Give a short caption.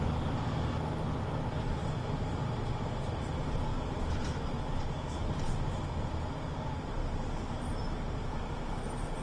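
Mercedes-Benz Citaro C2 city bus with a Voith automatic gearbox driving along, heard from inside.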